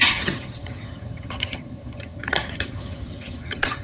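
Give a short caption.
Cat crunching dry kibble.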